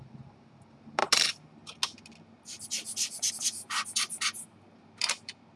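Latex finger cots rubbing against each other close to the microphone: a few short scratchy rubs, then a quick run of about a dozen between about two and a half and four and a half seconds, and a last one or two just after five seconds.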